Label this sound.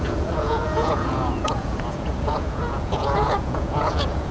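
goose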